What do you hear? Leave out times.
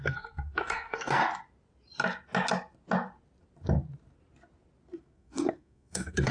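Screwdriver work on a steel lock case: irregular clicks, taps and short scrapes of the tool on screws and sheet metal, with metal clatter as the cover plate of the multi-point lock is taken off.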